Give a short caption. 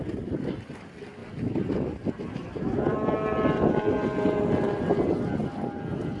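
Engine of a giant-scale Extra 330SC RC aerobatic model plane.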